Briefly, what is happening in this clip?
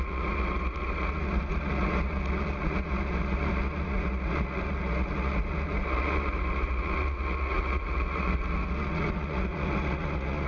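2006 Suzuki GSX-R600's inline-four engine with a Two Brothers aftermarket exhaust running at cruising speed, heard from a camera on the bike, with heavy wind rush. The engine note steps to a new pitch a few times as the throttle and gears change.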